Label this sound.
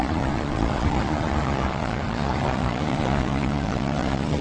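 waves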